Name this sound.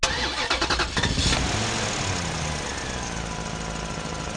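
excavator engine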